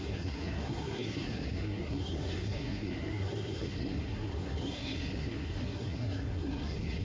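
Double-stack intermodal train's loaded well cars rolling past at close range: a steady heavy rumble of steel wheels on the rails, with scattered faint high-pitched wheel squeals.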